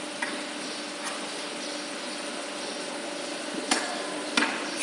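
A few sharp knocks, as of hammer blows in foundry work on the sand moulds: two faint ones in the first second or so, then two louder ones a little under a second apart about four seconds in, and one more near the end. A steady machine hum runs underneath.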